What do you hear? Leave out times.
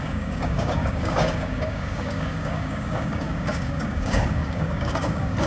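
Demolition excavators' diesel engines running, with scattered knocks and crunches of rubble and metal as they work the debris.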